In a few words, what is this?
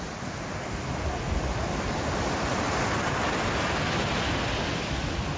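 ocean waves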